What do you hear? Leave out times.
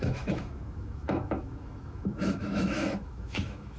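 Kitchen knife knocking and scraping on a wooden cutting board: several sharp knocks.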